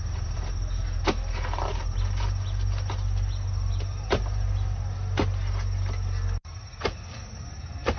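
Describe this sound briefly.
Scattered sharp knocks and taps, a couple of them much louder, over a steady high-pitched insect drone and a low hum.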